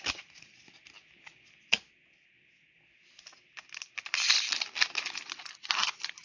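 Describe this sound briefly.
Foil booster pack wrapper being torn open and crinkled.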